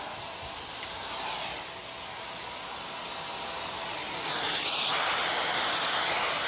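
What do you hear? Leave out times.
Vacuum cleaner running with a steady rushing whoosh that swells and eases several times, with a faint steady whine under it.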